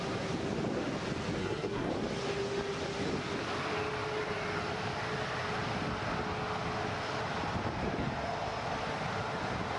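Jet engines of a KC-135 Stratotanker running as the tanker taxis: a steady rush with a whine that steps up slightly in pitch about four seconds in.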